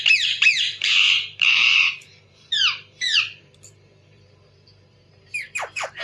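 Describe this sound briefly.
Rose-ringed parakeet calling: quick runs of sharp chirps.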